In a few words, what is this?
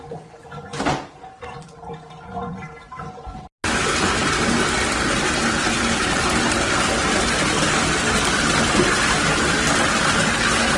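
bathtub tap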